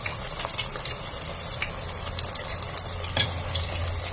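Panko-breaded chicken strips deep-frying in hot oil: a steady sizzle full of small crackles and pops.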